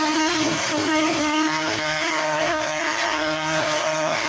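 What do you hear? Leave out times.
Hexacopter with six brushless U7 motors and 18-inch propellers hovering.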